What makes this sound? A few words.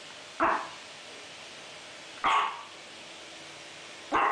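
dog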